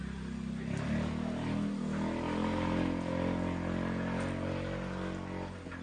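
Motor vehicle engine passing out of view, its note growing louder through the middle and fading away near the end.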